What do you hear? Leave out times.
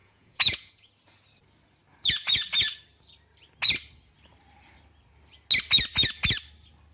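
Indian ringneck parrot giving loud, sharp calls, some single and three in quick runs of five or six, with fainter chirps in between. It is calling to other parrots.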